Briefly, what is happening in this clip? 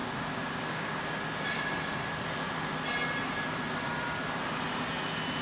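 Steady machinery noise with a constant low hum.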